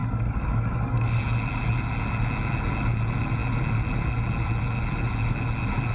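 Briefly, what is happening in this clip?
Wind buffeting a GoPro's microphone on a moving road bicycle: a loud, steady rumble mixed with tyre and road noise.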